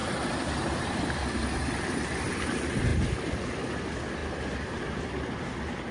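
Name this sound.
creek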